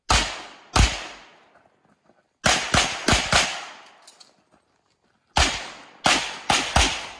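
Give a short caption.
Rapid handgun shots from a Tanfoglio pistol in IPSC Production division, fired in quick strings of two to five.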